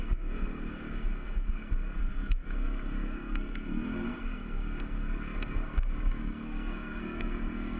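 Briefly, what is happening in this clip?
Enduro motorcycle engine running as the bike is ridden along a rutted trail, the engine note rising and falling with the throttle several times, with scattered knocks and clatter from the bike over the ground.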